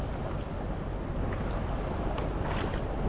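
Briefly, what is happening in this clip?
Choppy sea lapping against a kayak hull in a swell, with wind rumbling on the microphone. A few brief sharp sounds stand out over the steady wash.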